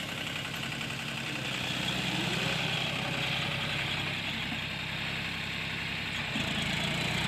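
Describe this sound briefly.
John Deere 5045 tractor's three-cylinder diesel engine running steadily while it pulls a tine cultivator through the soil. Its note shifts abruptly a few times.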